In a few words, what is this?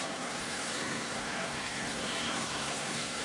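frying dumplings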